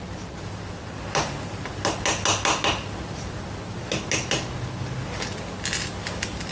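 Metal spoon clicking and scraping against the cut end of a raw bone, digging out the marrow: a sharp click, then a quick run of about five clicks, three more a second or so later, and fainter scraping near the end.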